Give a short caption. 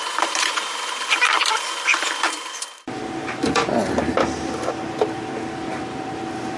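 Knocks, clicks and rattles of a plastic ultrasonic cleaner housing being handled and turned over.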